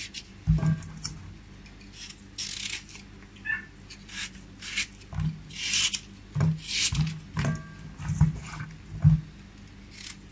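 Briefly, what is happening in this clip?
Kitchen knife slicing through raw peeled potatoes held in the hand, in irregular short cuts, with wedges dropping into an enamel bowl with small knocks, some of which ring briefly.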